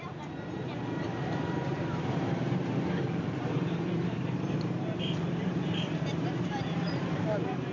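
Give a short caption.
Steady street traffic and motor noise, with voices in the background.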